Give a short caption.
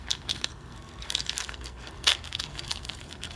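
Foil and plastic wrapping crinkling and tearing as a waxy ring packet is picked open by hand, with a paper towel rubbed over it and many small scattered clicks.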